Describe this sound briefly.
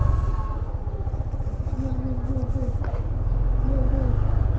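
Honda ADV150 scooter's single-cylinder engine running steadily with a low, rapid pulsing rumble.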